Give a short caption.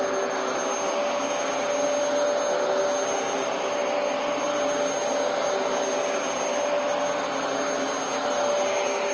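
Vacuum cleaner running steadily on carpet, a constant motor noise with a steady whine in it.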